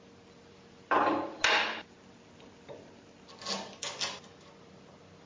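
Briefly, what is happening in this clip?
A few clanks of steel parts being handled.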